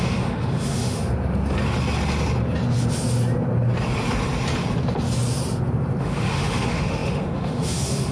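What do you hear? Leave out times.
A motor or engine running steadily with a low hum.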